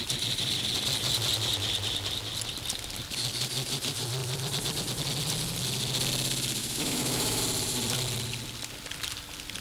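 A loud, steady low droning hum with a hissing high edge, engine-like in character. About seven seconds in, a rising pitched tone briefly joins it.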